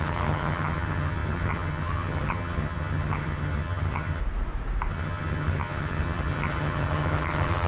berlin, bülowstr, traffic signs
soundmap d: social ambiences/ listen to the people - in & outdoor nearfield recordings
Berlin, Germany